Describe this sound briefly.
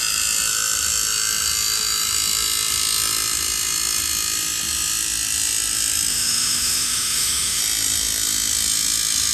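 A drill press boring into wood.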